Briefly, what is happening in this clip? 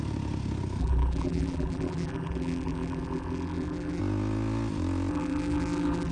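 Big-bored Honda 400EX quad's single-cylinder four-stroke engine running while riding a trail, its pitch rising and falling repeatedly with the throttle.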